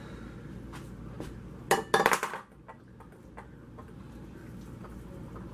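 A brief clatter of kitchen utensils and dishes about one and a half seconds in: a quick run of sharp clinks and knocks with a little ringing, with a few faint clicks before and after.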